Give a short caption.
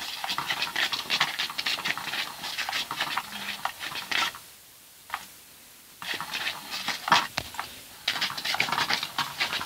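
Battery-powered Cat's Meow cat toy running, its motor whirring and the wand beneath it rustling against the nylon skirt.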